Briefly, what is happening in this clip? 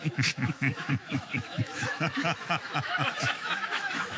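A group laughing.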